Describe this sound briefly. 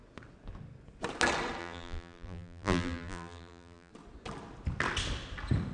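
Squash rally.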